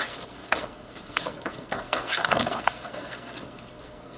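Large paper wargame maps being handled and shifted on a table: irregular rustling and crinkling with a few sharp ticks, loudest around the middle.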